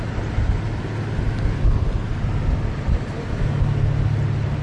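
Wind buffeting the microphone, a low uneven rumble over a steady low hum.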